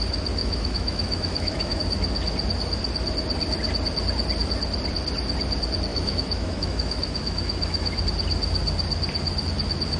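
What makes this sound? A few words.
insect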